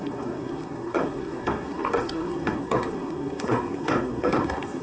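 A stirring utensil clicking against the side of a stainless steel pot, about a dozen irregular knocks roughly every half second, as moong dal flour and water are mixed into a lump-free batter. A faint steady hum runs underneath.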